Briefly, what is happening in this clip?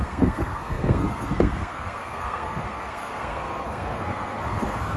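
Steady rushing outdoor background noise.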